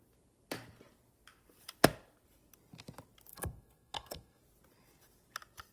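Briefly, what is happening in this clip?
Irregular sharp clicks and taps of small plastic items being handled: a makeup brush against an eyeshadow palette and small plastic pots.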